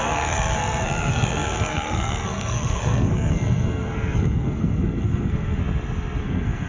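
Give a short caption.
Black Horse Percival Provost radio-controlled model aircraft taking off.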